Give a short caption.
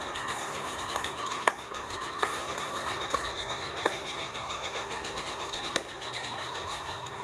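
Small G-scale freight cars rattling along the track with frequent sharp clicks of wheels over rail joints.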